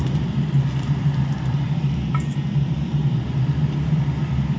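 Steady low kitchen hum under a faint even hiss, with a light metal clink about halfway through as steel tongs touch the pan.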